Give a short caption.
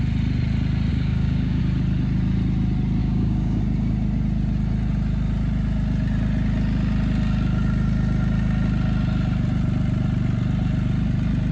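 Can-Am Spyder three-wheeler's three-cylinder engine idling steadily and loud through its exhaust.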